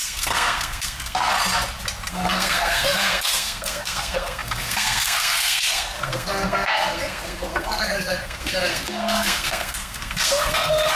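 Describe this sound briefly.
Steel pots, plates and ladles clinking and clattering around a homa fire pit, with people's voices.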